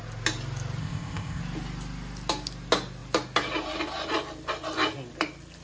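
Spatula scraping and knocking against a steel wok in quick strokes, from about two seconds in, while a dish is stir-fried. A low hum swells at the start and fades out.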